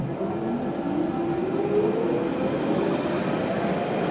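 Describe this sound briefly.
Onboard a London Underground 1992 stock tube train as it pulls out, motor whine climbing.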